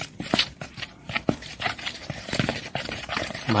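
A metal spoon clicking and scraping against the bowl in irregular strokes as gram flour and spices are stirred into a batter.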